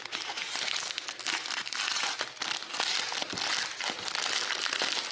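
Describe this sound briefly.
Foil trading-card pack wrapper being torn open and crumpled by hand.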